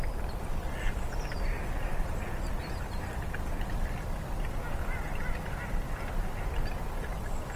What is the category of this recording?
Soundscapes > Urban